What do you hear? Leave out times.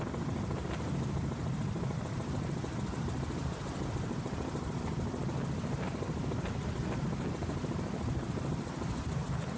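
Helicopter in flight, heard from on board: a steady, low rotor and engine drone that does not change.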